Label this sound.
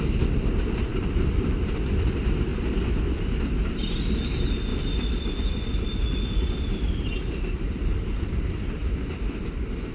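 rumble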